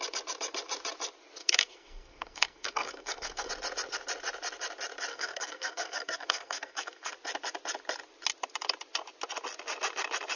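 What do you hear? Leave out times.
Hand ratchet on a long socket extension clicking in quick, even runs as it tightens the shifter's mounting bolts.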